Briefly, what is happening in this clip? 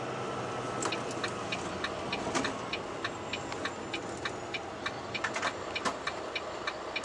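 Cab interior of a Volvo 880 semi tractor driving bobtail: steady diesel engine and road noise.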